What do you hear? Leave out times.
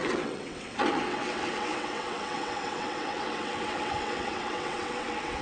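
Electric wire-rope hoist on a 3-ton jib crane running.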